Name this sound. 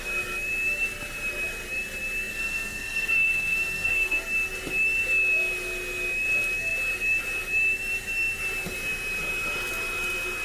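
car vacuum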